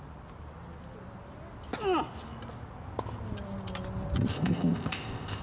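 Tennis rally on a hard court: several sharp ball strikes and bounces, with wheelchair wheels rolling on the court. A short falling squeak comes about one and a half seconds in.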